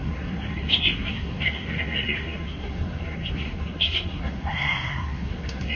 本福村, Hsiao Liouciou Island - Birds singing and Chicken sounds
Birds singing, Chicken sounds
Zoom H2n MS+XY
Pingtung County, Taiwan